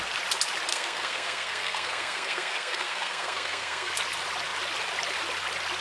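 Small brook rushing steadily over rocks, with a few sharp twig snaps from footsteps in dry brush.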